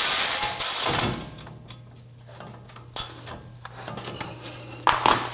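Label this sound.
cordless ratchet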